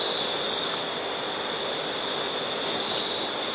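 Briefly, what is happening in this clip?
Insects chirring in a steady, continuous high-pitched trill.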